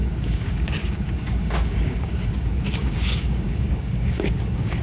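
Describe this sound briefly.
A Blu-ray box set being handled: plastic wrap crinkling, with scattered clicks and scrapes from the cardboard slip case and the plastic disc case.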